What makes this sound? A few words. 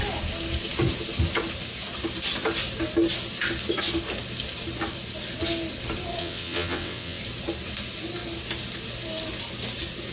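spatula scraping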